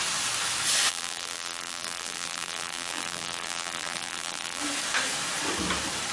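Whole corvina and onion-tomato base sizzling in a frying pan. About half a second in, wine poured into the hot pan sets off a sudden loud hiss that slowly dies back to a steady sizzle.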